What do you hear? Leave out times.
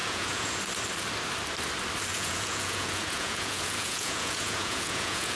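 Bramble (blackberry) stems being twisted and pulled tight by hand on leaf litter: a few light crackles and rustles over a steady hiss.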